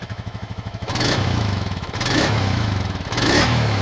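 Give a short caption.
Honda Rancher 420 ATV's single-cylinder engine idling with a rapid even putt through its stock muffler.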